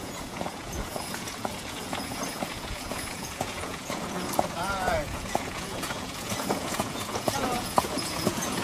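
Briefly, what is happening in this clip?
Hooves of a train of horses and horse-drawn wagons clip-clopping on a dirt track, a steady patter of hoofbeats drawing closer.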